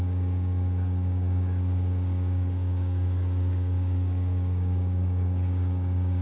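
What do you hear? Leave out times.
De Havilland Canada Dash 8 Q400 turboprop in flight: a steady, deep propeller drone with a stack of overtones, holding an unchanging pitch and level.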